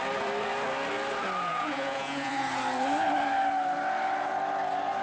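Two drift cars sliding in tandem, their engines revving up and down at high rpm while the rear tyres squeal and scrub in a cloud of smoke.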